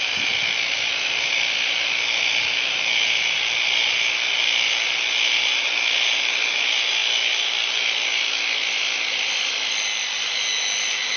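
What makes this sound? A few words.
power tool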